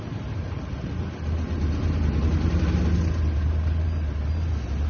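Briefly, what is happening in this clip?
Heavy diesel earthmoving machinery working.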